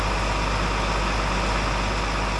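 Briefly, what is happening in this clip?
Crane lorry's diesel engine running steadily.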